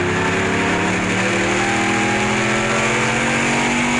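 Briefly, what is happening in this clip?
Pontiac Firebird race car's engine, heard from inside the cockpit at racing pace. It climbs in pitch under full throttle.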